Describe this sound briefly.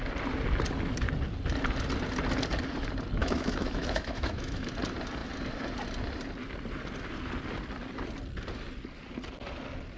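Mountain bike riding down a bike-park trail: continuous rushing noise with a steady hum and frequent rattles and knocks from the bike over rough ground.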